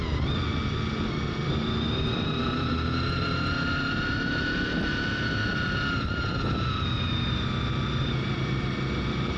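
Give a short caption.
Honda VFR800's V4 engine running under way, close to the onboard camera, over steady wind and road noise. Its pitch rises and falls slowly with the throttle.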